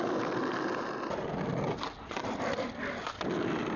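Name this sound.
skateboard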